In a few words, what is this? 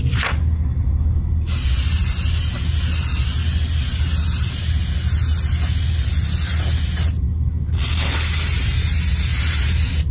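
sprayer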